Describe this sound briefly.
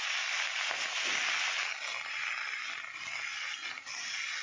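Cut papaya, ridge gourd and okra hitting hot oil with nigella seeds in a kadai.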